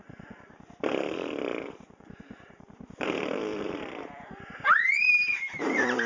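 A toddler's playful vocal noises: two breathy, raspy bursts about two seconds apart, then a high squeal that rises sharply and slides back down near the end.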